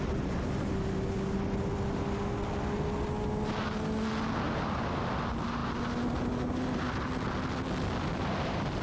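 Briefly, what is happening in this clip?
Kawasaki Ninja ZX-10R's inline-four engine running at steady road speed, its pitch drifting slowly up and down, under constant wind rush on the microphone.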